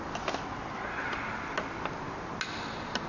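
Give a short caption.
A handful of sharp clicks and taps, irregularly spaced, as a carbon-fibre mirror cap is pressed and shuffled onto a BMW M2's wing-mirror housing while its clips are lined up with the holes.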